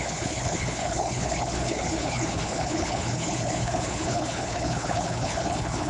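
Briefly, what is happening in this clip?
Wheat threshing machine running steadily under load as straw is fed in, a constant engine drone with the whir of the threshing drum.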